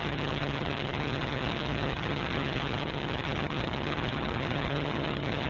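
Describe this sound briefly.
Steady, loud rush of airflow over the onboard camera of a Sky Surfer RC motor glider in flight, with the faint steady drone of its electric motor and propeller underneath.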